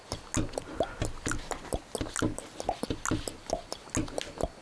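Steady, evenly spaced ticking, about two ticks a second, some ticks carrying a short low note.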